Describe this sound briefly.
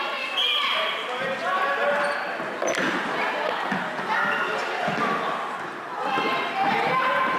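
Players' voices calling out across a reverberant sports hall during floorball play, with knocks of sticks and the plastic ball on the court.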